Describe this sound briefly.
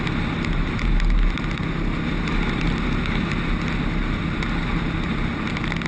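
Honda CRF250X trail bike's four-stroke single-cylinder engine running steadily under way on a gravel track, with wind on the helmet-camera microphone. Scattered sharp ticks and a few brief low thumps from bumps along the way.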